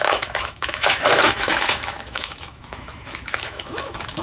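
A sticker packet wrapper being torn open and crinkled by hand. The louder crackling comes in two clusters in the first second and a half, then fainter crinkling follows.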